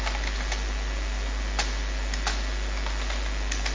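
Computer keyboard typing: faint, irregular keystrokes over a steady low hum.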